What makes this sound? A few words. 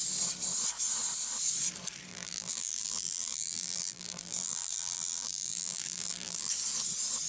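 spray paint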